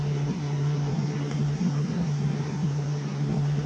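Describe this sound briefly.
Steady cabin noise of a jet airliner taxiing, heard from inside: a constant low hum with an even rush over it, unchanging in level.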